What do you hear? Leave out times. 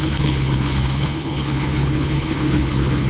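CAT 307E2 mini excavator's diesel engine running steadily, with a few sharp knocks spread through.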